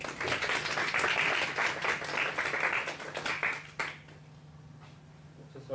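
Audience applauding for about four seconds, then dying away, over a steady low hum in the room.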